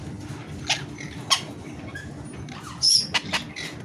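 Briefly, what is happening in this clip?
Caged blue-throated parakeet giving a handful of short, high squeaks and sharp clicks.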